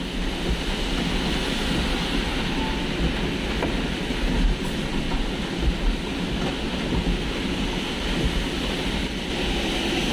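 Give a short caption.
Cabin noise of a car driving on a rain-soaked highway: tyres hissing on the wet pavement over a steady low rumble.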